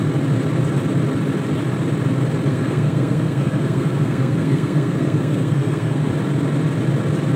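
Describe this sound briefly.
Steady low mechanical hum that does not change.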